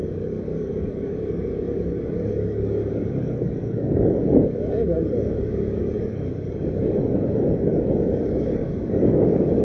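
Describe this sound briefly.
Motorcycle riding slowly with its engine running and wind buffeting the microphone, a continuous low rumble that grows louder in two stretches.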